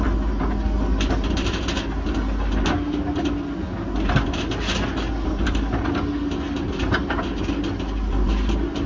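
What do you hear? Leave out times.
JCB backhoe loader's diesel engine running steadily under load as the backhoe digs into the hillside soil, with scattered knocks and clatters from the bucket working through earth and stones.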